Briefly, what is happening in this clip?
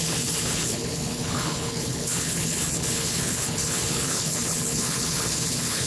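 Compressed-air touch-up spray gun spraying refinish coats onto a repaired alloy wheel rim, in hissing bursts that start and stop.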